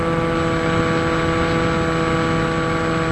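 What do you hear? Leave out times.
Electric motor and propeller of a small foam flying-wing RC plane, heard from its onboard camera.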